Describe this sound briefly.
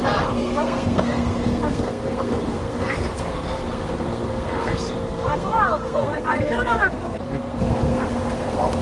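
Steady engine drone of a motorized water craft, with wind and spray noise.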